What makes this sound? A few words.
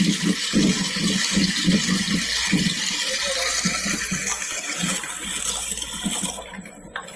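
meltwater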